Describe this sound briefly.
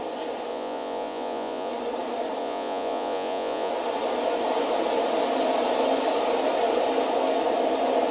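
Steady hiss-like noise from a television's speaker playing back an old camcorder tape, growing slowly louder through the stretch.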